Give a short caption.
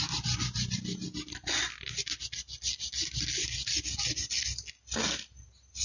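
Oil pastel rubbed back and forth across paper while colouring in, a continuous rubbing of quick short strokes.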